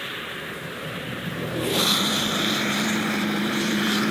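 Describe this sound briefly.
A motor engine running steadily over a rushing hiss.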